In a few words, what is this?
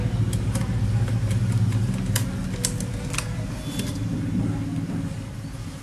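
screwdriver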